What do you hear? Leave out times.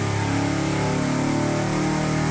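Big-block Chevrolet 632 cubic-inch V8 running on an engine dyno.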